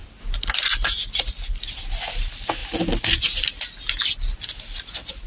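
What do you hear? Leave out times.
Small LEGO plastic pieces being handled and set in place by hand: faint scattered clicks and rustling.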